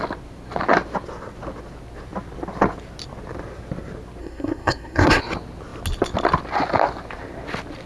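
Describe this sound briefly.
Close handling noise of a small cardboard mailer box and the camera being moved about: irregular knocks, scrapes and crackles.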